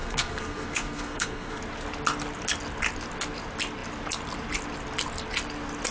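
Close-up chewing with wet mouth clicks and smacks while eating cold soy-milk noodles, a sharp click about every half second at an uneven pace.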